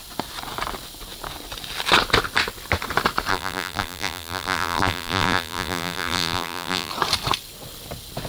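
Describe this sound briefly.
Plastic blister packaging of a boxed toy engine being handled and torn open: crinkling, tearing and sharp clicks.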